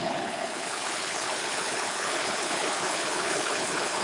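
Jet engine running at high power: a steady, even rush of noise with no distinct tones.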